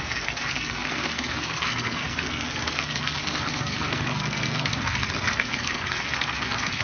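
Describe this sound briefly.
Steady splashing and gushing water in a koi pond, with many small sharp splashes as a crowd of koi thrash at the surface around a feeding hand.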